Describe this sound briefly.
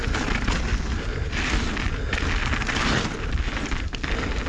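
Trail noise of a 2023 Norco Fluid mountain bike descending dirt singletrack, heard from a rider-mounted camera: tyres on dirt, the bike rattling over bumps and wind buffeting the microphone, with sudden thumps throughout.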